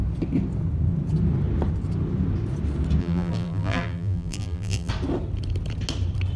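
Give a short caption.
Scattered small clicks, taps and scrapes of metal screws, nuts and a screwdriver being handled on a wooden robot-arm kit.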